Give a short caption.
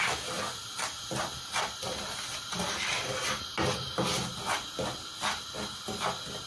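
Wooden spatula scraping and stirring dry semolina in a pan while it dry-roasts.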